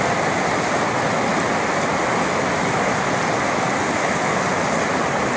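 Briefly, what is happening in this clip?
River rapids.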